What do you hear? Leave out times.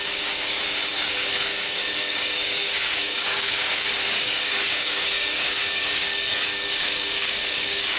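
High-velocity dog dryer (pet blower) running steadily: a constant motor whine with a strong rush of air from the hose nozzle.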